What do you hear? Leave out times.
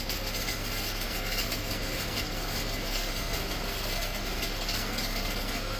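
John Deere 4255 tractor's six-cylinder diesel running steadily under load while pulling a working round baler, heard from inside the cab.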